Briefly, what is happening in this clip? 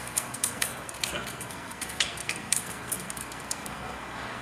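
Light metallic clicks and taps of a small hex key and bolt being handled against a brush cutter's aluminium shaft and clutch housing during assembly.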